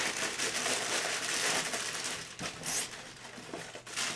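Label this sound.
packing paper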